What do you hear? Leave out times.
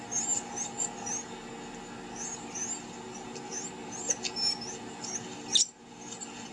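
Carolina wren chirping: many short, high chirps in quick loose clusters, over a low steady hum.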